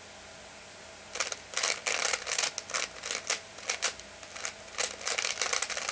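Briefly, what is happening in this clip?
Plastic 3x3 Rubik's-type speed cube being turned fast, its layers clicking and clacking in rapid runs as last-layer algorithms are executed.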